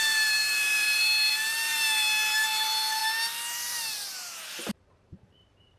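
Handheld electric plunge router shaping the edge of a wooden table leg: a loud, steady high-pitched motor whine with the hiss of the bit cutting wood. About three and a half seconds in, the whine falls in pitch, and about a second later the sound cuts off abruptly.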